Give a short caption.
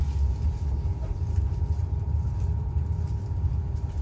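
Passenger train moving off, heard from inside the carriage: a steady low rumble of the running gear with a faint steady hum above it.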